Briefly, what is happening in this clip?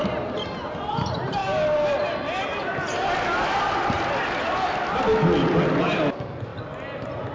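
Live game sound in a large gym: a basketball dribbling on the hardwood court, sneakers squeaking, and crowd voices and shouts.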